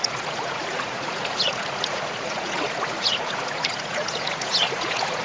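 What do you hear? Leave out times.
Steady rush of a stream spilling over rock, with birds singing short high trills and chirps several times.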